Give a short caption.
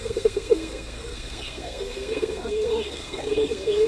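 Feral pigeons cooing in repeated low phrases, with bursts of wing flapping as birds take off and land.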